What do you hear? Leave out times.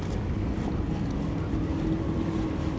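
Low, continuous rumble of a car's engine and exhaust.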